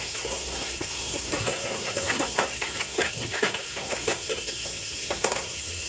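Yellowfin tuna jaw deep-frying in hot oil in a covered pan: a steady sizzle with scattered pops and crackles, thickest in the middle seconds.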